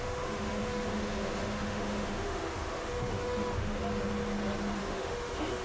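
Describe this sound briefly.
Electric trolleybus running steadily through a tunnel, heard from inside the cabin: a low rumble with several steady whining tones from the drive.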